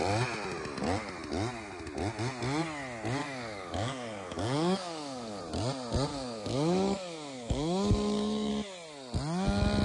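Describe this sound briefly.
STIHL 034 two-stroke chainsaw engine revved again and again, its pitch rising and falling in quick bursts.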